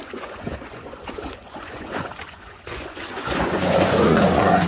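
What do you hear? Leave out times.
Dogs splashing and wading through shallow lake water at the shore.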